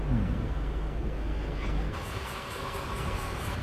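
A car engine idles with a low, steady rumble inside the car, and the rumble cuts off about halfway through. After that there is quieter background with a faint steady whine and a quick, faint high pulsing.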